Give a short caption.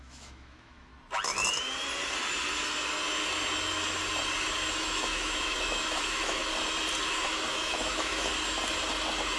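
Electric blender puréeing spinach leaves with milk.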